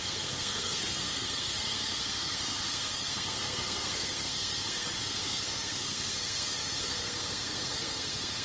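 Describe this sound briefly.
Loaded freight train boxcars rolling steadily past close by: a continuous rumble and hiss of steel wheels on the rails.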